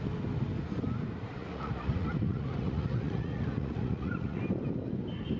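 Wind rumbling and buffeting the microphone, with a few faint, short high calls above it.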